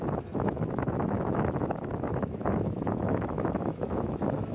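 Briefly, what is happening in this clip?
Fendt tractor engines running with Claas haymaking machines hitched.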